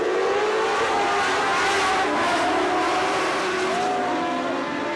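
A pack of Modlite dirt-track race cars running hard together, several small engines revving and changing pitch at once. The noise swells around two seconds in.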